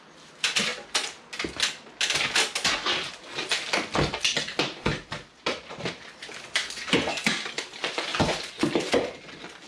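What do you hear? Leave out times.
Plaster and blockwork being broken out of a wall.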